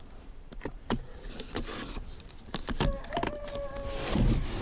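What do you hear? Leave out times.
Knife blade slitting packing tape on a cardboard box: scattered scrapes and clicks as the blade drags along the tape.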